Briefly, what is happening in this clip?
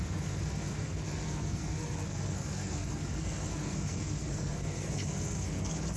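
Steady low rumble of a motorboat engine running.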